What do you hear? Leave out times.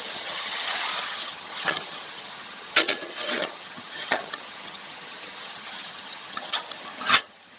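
Fire burning in a small steel wood stove, with sharp crackles and pops from the kindling catching. Several louder bursts of rustling and knocking come from wood being handled and fed in beside the stove.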